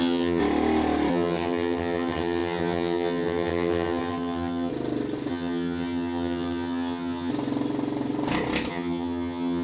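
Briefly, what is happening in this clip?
Small single-cylinder dirt bike engine started after a brief first attempt.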